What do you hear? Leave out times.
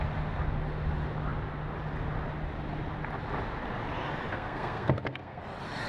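Ice-hockey skate blades gliding and scraping on rink ice close to the microphone as the wearer skates, a continuous rushing swish with a few sharp clicks, over a steady low hum.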